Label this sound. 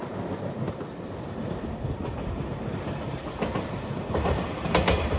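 train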